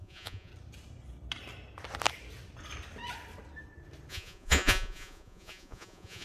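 Scattered knocks and rustling in a small room, with one loud thump about four and a half seconds in.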